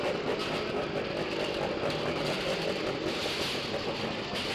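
Loud, steady vehicle engine noise inside a wooden well-of-death drum.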